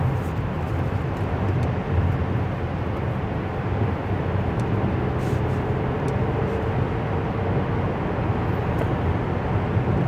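Steady engine and road noise heard from inside a moving car, a low rumble with no speech over it.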